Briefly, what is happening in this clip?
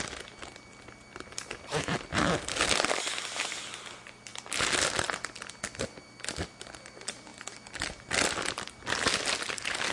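A large plastic zip-top bag crinkling and rustling in repeated bursts as hands press its zipper shut and squeeze the marinated pork ribs inside.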